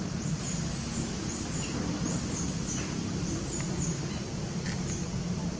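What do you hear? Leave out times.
Outdoor ambience.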